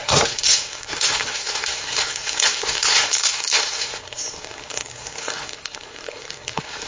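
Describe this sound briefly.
Dry dead twigs and branches snapping by hand in quick, sharp cracks, with brush rustling between them, as kindling is broken up for a campfire.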